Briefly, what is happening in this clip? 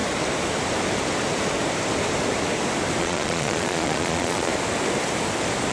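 Whitewater river rapids rushing over rocks: a steady, loud, unbroken rush of water.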